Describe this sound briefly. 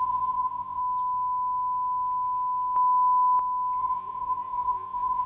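Censor bleep.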